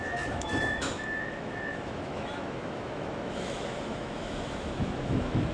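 Metro train door warning signal beeping, a high single tone about twice a second, stopping a little over one and a half seconds in, over the steady rumble of a Metrovagonmash M3 metro car.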